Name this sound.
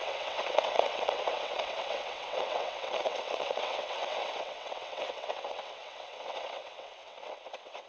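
static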